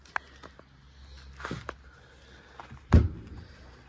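Travel trailer's exterior storage compartment door being swung shut, with a few light clicks and knocks before it closes with one loud slam about three seconds in.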